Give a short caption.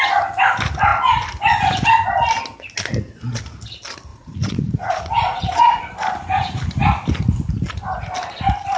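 Voices and animal calls in repeated short runs.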